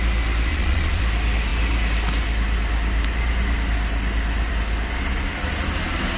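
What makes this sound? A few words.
car engine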